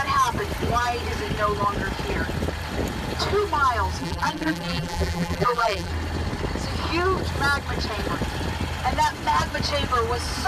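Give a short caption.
Tour boat's engine running with a steady low hum, while a guide talks continuously over it.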